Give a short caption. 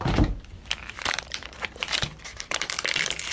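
Plastic Oreo cookie wrapper crinkling and tearing as it is opened by hand.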